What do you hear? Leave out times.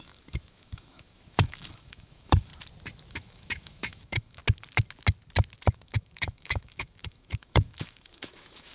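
Hatchet chopping a hard chaga conk into small chunks on a wooden log round.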